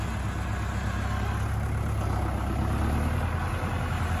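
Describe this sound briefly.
John Deere tractor diesel engines running, one a 2040S pulling a muck spreader, another a front-loader tractor working a muck heap.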